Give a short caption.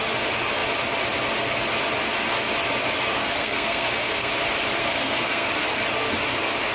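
Carpet extraction machine running steadily, its vacuum making a constant high whine and airy hiss as the carpet is cleaned.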